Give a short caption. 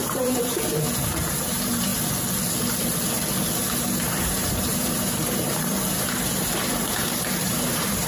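Kitchen tap running steadily into a sink.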